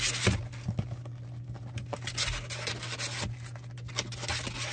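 Plastic-backed puppy training pads crinkling and rustling in irregular bursts as they are disturbed, over a faint steady low hum.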